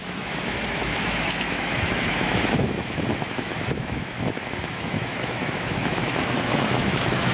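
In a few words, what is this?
rain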